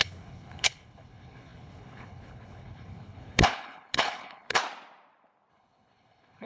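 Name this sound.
pistol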